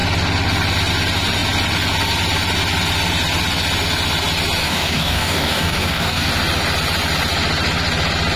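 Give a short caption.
Band sawmill running steadily, its blade sawing lengthwise through a sengon log over a steady low engine hum.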